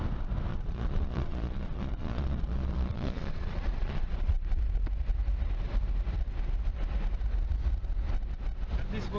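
Steady road and wind noise of a car driving at highway speed, heard from inside the car, with a deep low rumble.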